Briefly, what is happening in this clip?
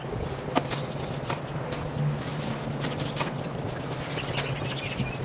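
Irregular clicks, light knocks and rustling over a low steady hum.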